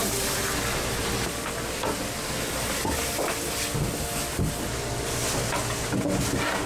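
Water hissing from a hose spray nozzle as it rinses a whole tuna and the wet floor, with scattered knocks and clatter from about one and a half seconds in, thickest near the end.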